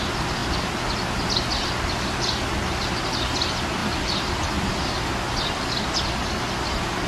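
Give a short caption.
Outdoor ambience.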